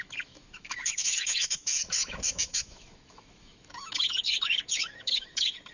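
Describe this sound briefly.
Budgerigars chattering and warbling, a busy stream of short chirps and squawks.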